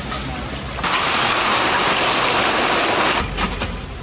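Battered vegetable fritters deep-frying in a large pan of hot oil, a dense, even sizzle that swells about a second in and drops back near the end.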